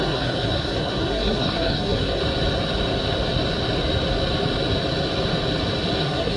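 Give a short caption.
Hand-held gas blowtorch flame burning steadily, a continuous hissing rush, as it heats a partly blocked DPF fuel vaporizer to burn off carbon.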